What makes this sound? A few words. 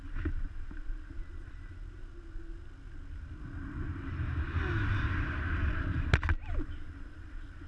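wind noise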